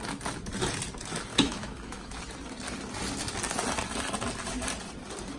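Clear plastic packaging wrap crinkling and rustling as a plastic-wrapped fabric bassinet basket is handled and lifted, with a sharp knock just under one and a half seconds in.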